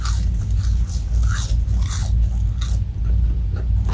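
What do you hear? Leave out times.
Close-up mouth sounds of a person chewing McDonald's fries: many small wet clicks and smacks, with a few longer, noisier stretches of chewing. A steady low hum runs underneath.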